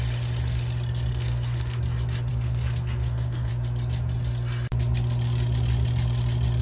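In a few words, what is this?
motor hum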